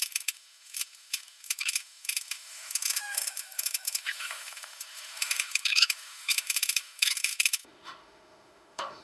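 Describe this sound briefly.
Flint fire-starter rod scraped again and again with a metal striker to throw sparks onto toilet paper: a run of short rasping scrapes and sharp clicks, needing many strikes before the paper catches.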